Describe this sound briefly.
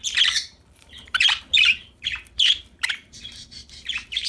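Several pet budgerigars (parakeets) chirping and chattering to each other, a near-continuous stream of short, high calls.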